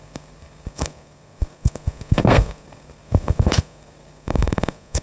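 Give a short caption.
Fingertip taps on a tablet's glass touchscreen while typing on the on-screen keyboard: irregular soft clicks.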